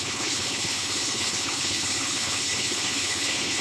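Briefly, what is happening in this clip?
Large vertical band saw running with a steady hum while teak planks are fed through it.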